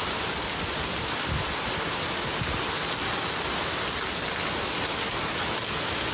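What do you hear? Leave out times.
Heavy rain pouring onto wet asphalt, a steady dense patter of drops splashing on the pavement.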